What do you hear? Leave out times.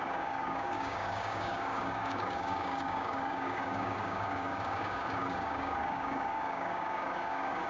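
Twin-shaft shredder running.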